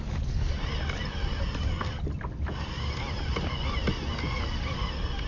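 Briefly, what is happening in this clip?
Water sloshing against a fishing kayak's hull with wind on the microphone, a steady low rumble.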